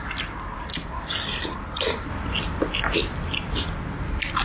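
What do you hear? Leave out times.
Close-miked crunching and chewing of crispy fried food.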